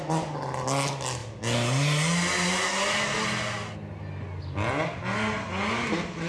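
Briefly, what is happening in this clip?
Citroën Saxo VTS rally car at full stage pace: the engine revs hard, its pitch climbing and falling again and again through gear changes and lifts for corners. The tyres scrabble and skid on the loose gravel.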